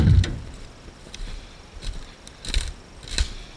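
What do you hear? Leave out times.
Footsteps crackling through dry brush and snapping twigs.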